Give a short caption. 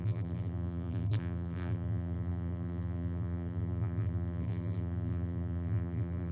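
Steady low hum under a few faint clicks and light taps of small-parts soldering work: a fine wire and a pronged soldering tool handled against a small circuit board.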